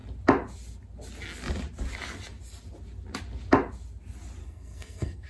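Toe joints cracking as hands bend the toes of a bare foot: a few sharp pops, the loudest about half a second in and about three and a half seconds in, with soft rubbing of hands on skin and clothing between them.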